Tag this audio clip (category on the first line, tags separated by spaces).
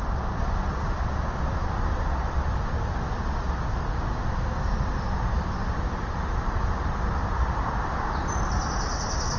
Soundscapes > Nature
natural-soundscape soundscape alice-holt-forest raspberry-pi nature meadow field-recording phenological-recording